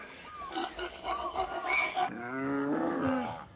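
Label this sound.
alpaca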